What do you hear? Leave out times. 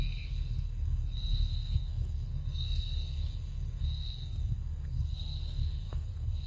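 Forest ambience.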